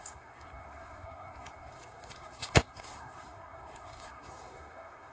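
A football kicked once, a single sharp strike about two and a half seconds in, over a faint outdoor background with a few soft scattered clicks.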